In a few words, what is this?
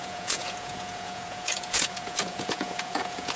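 woodworking clatter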